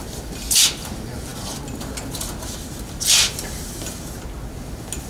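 ES&S precinct ballot tabulator taking in a ripped ballot and ejecting it, heard as two short paper-feed whooshes about two and a half seconds apart. The torn ballot is rejected as too short because the scanner cannot read its timing tracks.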